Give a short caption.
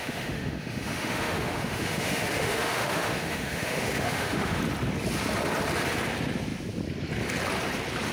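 Small, gentle sea waves lapping onto a sandy beach, each one washing in and drawing back.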